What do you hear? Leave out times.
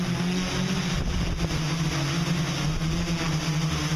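MikroKopter X8 octocopter's eight brushless motors and propellers humming in flight, the pitch wavering slightly as the motors keep correcting a twitchy flight; the gyros are not set right.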